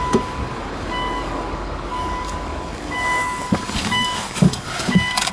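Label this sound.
car warning chime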